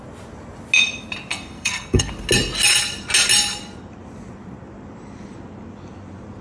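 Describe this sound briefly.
Metal spoon and fork clinking against ceramic plates as they are set down on a table.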